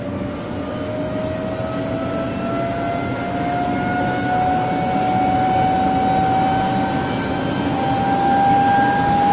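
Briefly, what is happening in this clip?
Rolls-Royce Derwent centrifugal-flow turbojet spooling up.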